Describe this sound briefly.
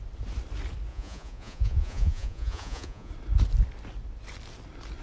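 Footsteps walking over dry, frost-patched winter grass, an irregular series of steps.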